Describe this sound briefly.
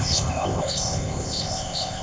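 Birds chirping.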